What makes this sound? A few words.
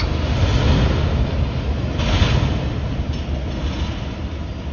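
freight train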